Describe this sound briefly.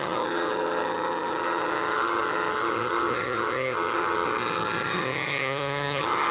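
Motobecane moped's two-stroke single-cylinder engine running on the road, with wind noise.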